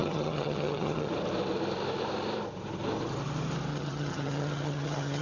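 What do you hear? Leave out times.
Airboat engine and propeller running.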